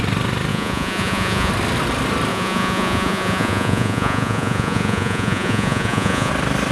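Engine of a JCB HTD-5 tracked mini dumper running steadily with a rattly note as it is walked along by its operator.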